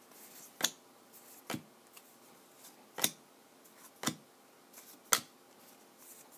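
2014 Bowman Chrome football cards being flipped through one at a time, each stiff card snapping against the next as it is moved to the back of the stack: six sharp snaps about a second apart, with faint sliding between them.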